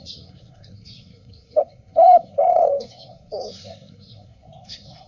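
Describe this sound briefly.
Spotted dove cooing.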